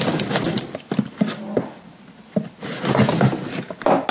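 Hands opening a taped cardboard shipping box: scattered scratches, taps and rustles of fingers on the cardboard and tape, with a louder scrape near the end.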